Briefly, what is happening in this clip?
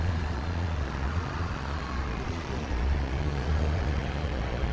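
City street traffic: cars and a motor scooter passing on the road, a steady low rumble that swells a little as vehicles go by.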